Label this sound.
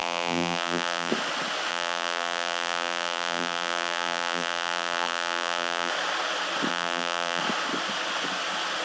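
background noise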